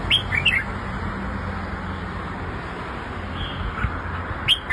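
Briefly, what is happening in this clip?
Red-whiskered bulbul singing.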